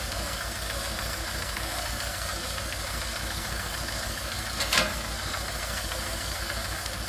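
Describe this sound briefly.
Small tractor's diesel engine running steadily with a fast, even beat, powering a round-bale wrapper as it wraps a hay bale in film.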